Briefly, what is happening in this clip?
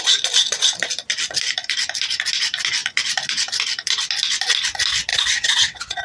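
Friction fire roll being rolled hard and fast under a flat wooden board on concrete: a few scattered scrapes.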